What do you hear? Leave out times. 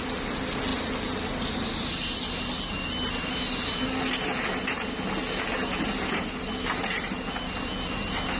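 Cat 320B hydraulic excavator's diesel engine running steadily under load as it digs and loads a dump truck, with scattered sharp knocks and clatter of rock and dirt striking the bucket and the truck's steel bed.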